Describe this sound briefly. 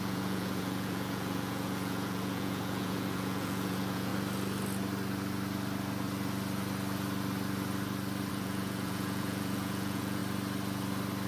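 Honda HRN 216 mower's single-cylinder four-stroke engine pull-started.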